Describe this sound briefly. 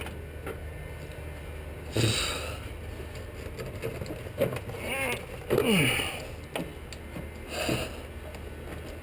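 Intermittent knocks, scrapes and rubbing as a cold-air intake tube and its rubber coupler are forced into place by hand, with a few short strained grunts. A low steady hum runs underneath.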